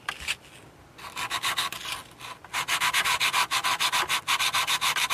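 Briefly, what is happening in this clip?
Sandpaper rubbed back and forth in quick short strokes over the glued seam of a plastic model ship hull, sanding the seam line away.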